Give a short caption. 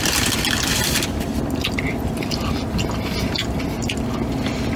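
A man chewing a pretzel-bun bacon cheeseburger close to the microphone, with wet mouth clicks and smacks.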